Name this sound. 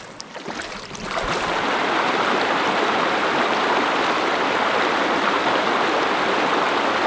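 stream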